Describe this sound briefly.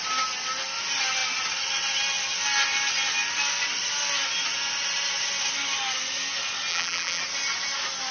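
Electric angle grinder with an abrasive disc grinding rust off steel, its motor whine dipping and rising as the disc is pressed into the metal, over a hiss from the disc on the surface.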